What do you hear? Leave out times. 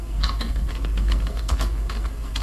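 Computer keyboard being typed on: a run of single key clicks at an uneven pace as a short terminal command is entered.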